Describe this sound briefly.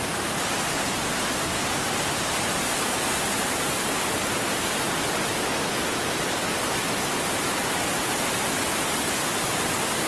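Monongahela River water pouring over a lock and dam: a loud, steady, unbroken rush.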